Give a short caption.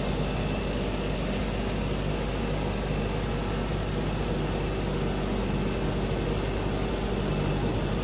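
The diesel engine of an LS XR3135 compact tractor running steadily while the tractor maneuvers with its front loader.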